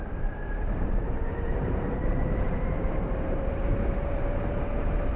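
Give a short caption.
2022 Zero SR electric motorcycle accelerating on the open road: a thin drivetrain whine rising slowly in pitch as speed builds, over heavy wind and road rush.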